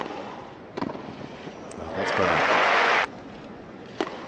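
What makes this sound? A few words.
tennis ball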